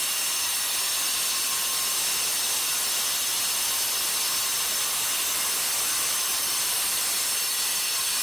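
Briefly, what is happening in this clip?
Hikoki angle grinder starting abruptly and cutting into a concrete paving slab: a loud, steady, gritty whine.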